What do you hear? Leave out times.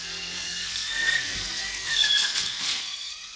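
Radio-controlled model helicopter spinning up.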